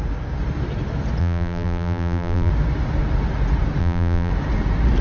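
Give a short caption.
Car driving on the road, heard from inside the cabin.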